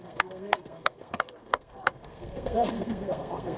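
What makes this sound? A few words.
horse hooves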